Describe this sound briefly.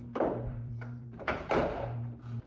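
Plastic push clips of a Honda Civic hatchback's tailgate trim panel snapping into place as the panel is pressed home by hand: a dozen or so separate sharp snaps spread over the stretch.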